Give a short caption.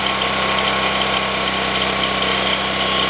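Portable generator's engine running steadily at a constant speed, fed by wood gas from a charcoal gasifier with its gasoline supply turned off.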